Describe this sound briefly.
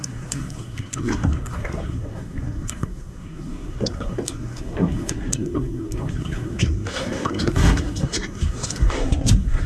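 Sea water lapping and trickling against the hull of a small fishing boat.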